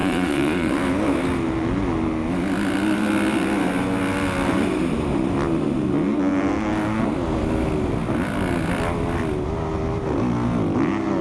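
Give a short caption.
Motocross dirt bike engine revving hard and shifting, its pitch climbing and dropping over and over as the bike accelerates and backs off around the track.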